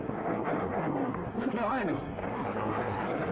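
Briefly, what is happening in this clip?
Horses galloping and a stagecoach rumbling in a chase on an old, noisy film soundtrack, with sharp cracks of gunfire all through it.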